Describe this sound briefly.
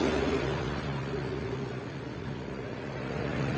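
A rooster crowing several times over a low rumble.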